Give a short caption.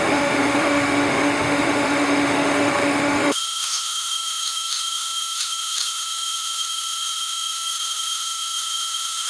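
TIG welding arc on stainless steel: a steady electric hiss and buzz with a thin, high whine.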